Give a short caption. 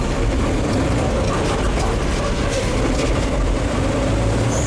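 Labrie Automizer garbage truck's diesel engine running, its revs rising and falling.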